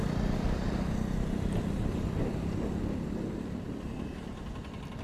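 Motorcycle engine running under rider-mounted-mic wind rush while the bike slows down; the engine note and wind ease off gradually.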